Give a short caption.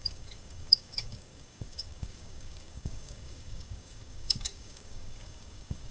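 Irregular small clicks and taps of plastic and metal as a laptop's case and screws are worked on by hand, over dull low handling knocks.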